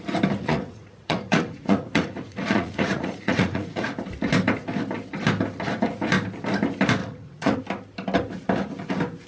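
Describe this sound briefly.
Hand screwdriver turning the CPU heatsink's retaining screws in a server's metal chassis: a dense run of clicks, scrapes and small knocks, with a few short pauses.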